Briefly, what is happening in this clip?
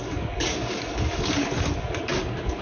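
Clear plastic packaging crinkling and crackling as it is pulled out of a cardboard box.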